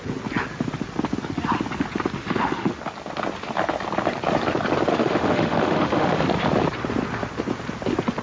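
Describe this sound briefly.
Gunshots in a horseback chase.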